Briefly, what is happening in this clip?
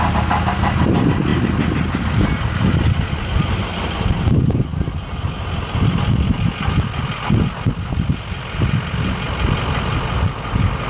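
Steady low engine rumble from an approaching train's locomotive.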